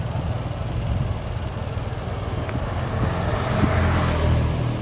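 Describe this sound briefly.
Motor vehicle engines on a road.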